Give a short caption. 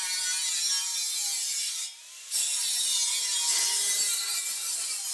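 Angle grinder with a cut-off wheel cutting through a sheet-steel cab corner patch panel held in a vise, its pitch sagging and rising as the wheel bites into the metal.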